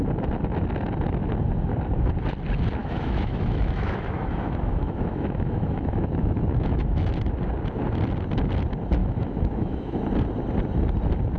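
Wind buffeting the microphone of a phone carried on a moving vehicle: a steady, loud rushing noise with road rumble underneath.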